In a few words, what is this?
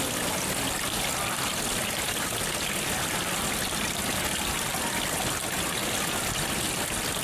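running water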